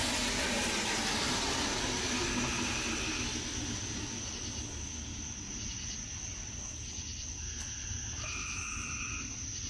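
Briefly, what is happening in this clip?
Cars pass on a road, their tyre and engine noise swelling and fading.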